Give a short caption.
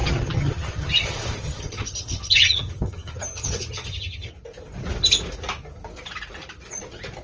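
Aviary budgerigars fluttering and flapping their wings, with many short high chirps.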